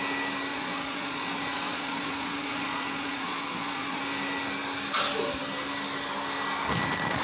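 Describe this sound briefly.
A small corded handheld electric device with a motor, pressed against a patient's feet, running with a steady hum and whirr.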